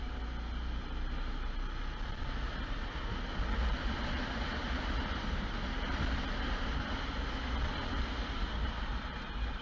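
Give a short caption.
Sodi SR4 rental go-kart engines running, loud and continuous, with a heavy low rumble.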